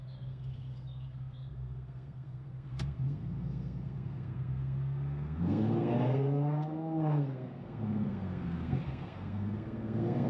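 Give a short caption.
Nissan 370Z's VQ37 V6 through a Tomei aftermarket exhaust, heard from inside the cabin.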